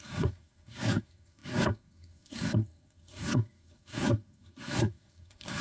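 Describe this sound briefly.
Hand food preparation in a kitchen.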